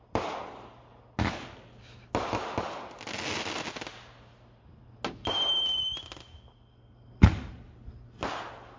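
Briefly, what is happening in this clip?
Aerial fireworks going off.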